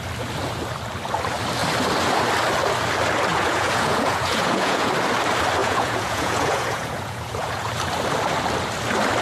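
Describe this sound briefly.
Ocean surf.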